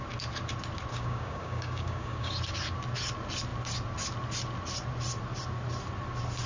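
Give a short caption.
Small aluminum penlight being screwed back together after reloading its AAA battery.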